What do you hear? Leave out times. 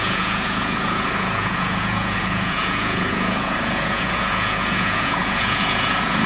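Airbus H145 air-rescue helicopter running at take-off power as it lifts off and climbs away: a high turbine whine rising slightly in pitch over a steady rotor thrum.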